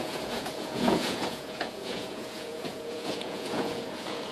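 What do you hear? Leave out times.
Rustling and handling noise of a large white fabric light tent being gripped and pulled by hand, with a few faint knocks as its steel hoops shift. A faint steady tone sits underneath.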